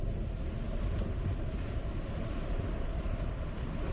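Wind buffeting the microphone of a camera carried on a moving bicycle: a steady, low rumbling rush of air at riding speed.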